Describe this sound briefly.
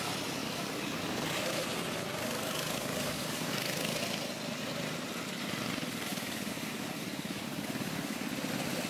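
A small engine, likely a go-kart's, running steadily under the indistinct voices of people talking, with a constant hiss over it all.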